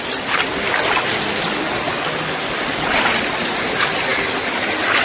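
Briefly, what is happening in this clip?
Shallow rocky mountain stream flowing steadily over stones.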